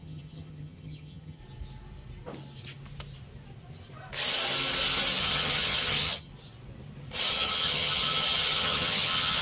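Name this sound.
cordless drill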